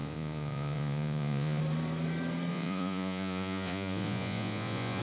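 Car engine heard from inside the cabin, pulling under acceleration, its note rising slowly and steadily as the revs climb.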